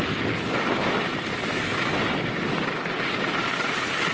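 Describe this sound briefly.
Steady rushing noise of wind on the microphone mixed with ski edges scraping over hard-packed snow as a slalom skier turns through the gates.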